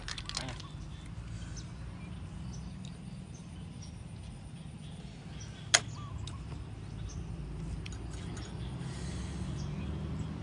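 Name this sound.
snail shells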